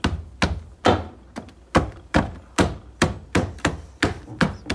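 Open hand repeatedly tapping an Audi A3 8P's plastic rear light cluster to push it home into the body, a run of sharp knocks about two or three a second.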